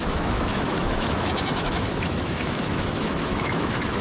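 A large herd of long-haired hill goats on the move over a stony track: a steady shuffle of many hooves on rock, with faint bleats.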